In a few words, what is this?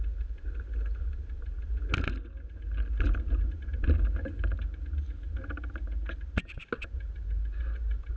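microphone rumble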